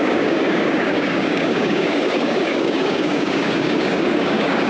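Ride-on miniature railway locomotive running along the track, heard from on board: a steady, even running noise of wheels and drive, with no breaks or changes.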